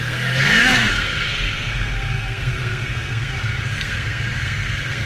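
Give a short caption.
Polaris SKS 700 snowmobile's two-stroke twin engine running at a steady cruise under the rider.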